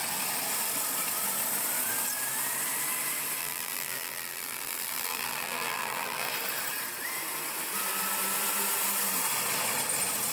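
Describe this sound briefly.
Traxxas X-Maxx 8S RC truck with circular saw blades for wheels, its brushless motor driving the steel blades across lake ice: a loud, continuous grinding scrape like a power tool, broken by several abrupt cuts.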